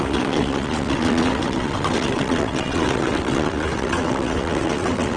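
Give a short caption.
Bus station ambience: a steady low engine hum from idling vehicles under general outdoor traffic noise.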